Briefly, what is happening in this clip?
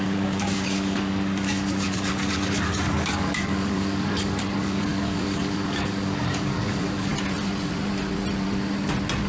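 Metal spatula scraping and clinking against a large wok as noodles are stir-fried, with scattered sharper knocks. Under it runs a steady hum and the rush of the gas burner.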